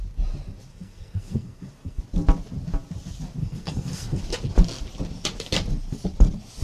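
Inflated rubber balloons bumping and rubbing against the camera, giving irregular knocks and thumps over a low rumble of handling noise.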